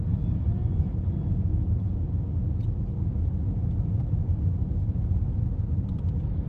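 Steady road and engine rumble heard from inside a moving car's cabin.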